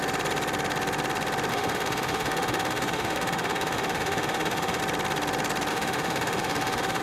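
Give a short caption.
8mm cine projector running: a steady mechanical whirr and clatter with one constant tone, unchanged throughout.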